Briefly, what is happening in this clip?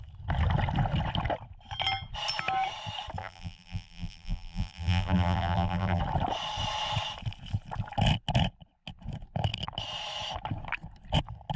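Underwater scuba breathing, with several hissing inhalations from the regulator and rumbling bursts of exhaled bubbles. Under it, many sharp clicks and scrapes of stones and gravel against bedrock as a gloved hand digs out a crevice.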